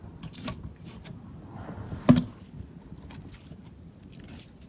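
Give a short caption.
Split firewood logs being set down and stacked between wooden stakes: scattered wooden knocks and light scrapes.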